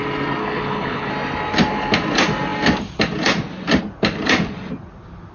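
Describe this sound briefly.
Canon PIXMA TS3160 inkjet printer running its internal mechanism: a steady motor whir that briefly drops out.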